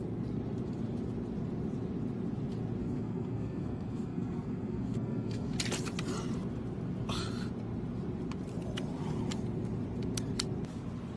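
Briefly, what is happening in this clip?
Steady low drone of airliner cabin noise, from the engines and the air rushing past.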